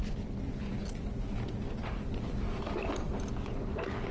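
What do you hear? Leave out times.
Hands handling a Shoei Neotec 2 motorcycle helmet while fitting its padded chin pad back in: scattered light clicks, taps and fabric rustles.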